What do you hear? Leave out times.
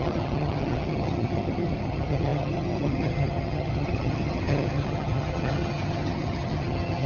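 Freight train of autorack cars rolling past at speed: a steady rumble and clatter of steel wheels on the rails.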